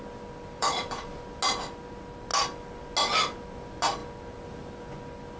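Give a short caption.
Light clinks of white crockery as a serving bowl of prawns is tipped and tapped against a plate.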